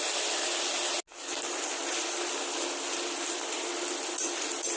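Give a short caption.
Sliced onions sizzling as they fry in hot oil in a metal kadai, stirred with a steel spatula.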